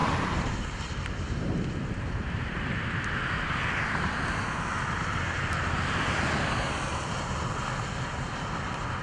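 Steady wind noise with the swish of vehicles passing on the road, and a few faint ticks.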